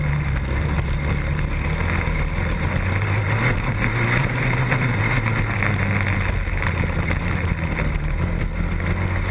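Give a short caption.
Motocross race engine heard close up from an on-board camera, running hard with its pitch rising and falling as the rider works the throttle and gears through the corners, over a constant rush of wind and rattle.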